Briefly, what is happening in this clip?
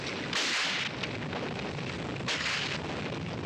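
Avalanche in a film soundtrack: a steady low rumble of snow pouring down the slope.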